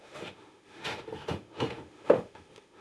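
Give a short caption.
A plastic doweling jig (Wolfcraft Meisterdübler) and a wooden board being shifted into alignment by hand, giving a handful of light knocks and scrapes.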